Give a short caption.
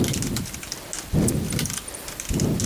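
Typing on a computer keyboard: quick, faint key clicks as a line of code is typed.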